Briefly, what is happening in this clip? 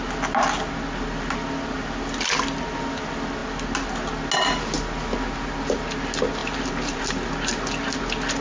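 Wooden spoon stirring mashed sweet potato filling in a stainless steel pot.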